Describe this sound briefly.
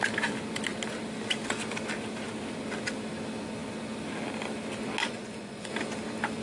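Scattered sharp clicks and taps of a small 3D-printed plastic scissor lift being handled and pried at while its printed-together sides are still a little stuck. A steady low hum runs underneath.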